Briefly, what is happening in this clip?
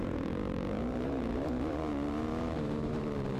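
KTM 450 supermoto's single-cylinder four-stroke engine, heard from the rider's helmet camera and very loud, its pitch rising and falling again and again as it is revved hard, shifted and backed off under racing load.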